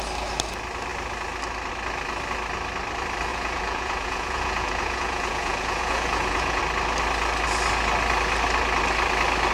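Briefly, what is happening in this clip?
Sheffield Supertram Siemens-Duewag tram standing at a stop, its equipment running with a steady low drone that grows louder over the first two-thirds.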